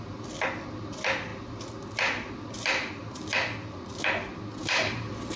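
Small paring knife slicing tender banana stem into rounds, each cut ending in a sharp tap of the blade on a wooden chopping board. About eight evenly spaced cuts, roughly one every two-thirds of a second.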